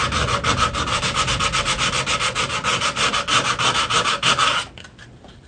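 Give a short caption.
An old drawknife's steel and wrought-iron blade being rubbed down by hand with an abrasive to clean off rust.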